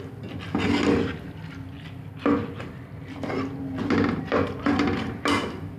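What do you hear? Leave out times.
Metal ladle stirring in an aluminium pot, scraping and knocking irregularly against the pot as split yellow lentils are mixed into an onion-tomato masala.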